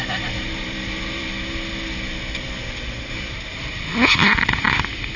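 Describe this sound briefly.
Suzuki mini truck's engine running, heard from inside the cab.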